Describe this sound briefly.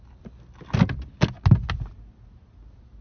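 Sharp plastic clicks and knocks as an OBD2 diagnostic plug is handled and pushed into the diagnostic port under a Citroën C4 Grand Picasso's dashboard.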